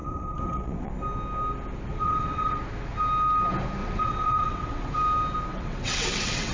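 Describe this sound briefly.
Garbage truck engine running as the truck backs up.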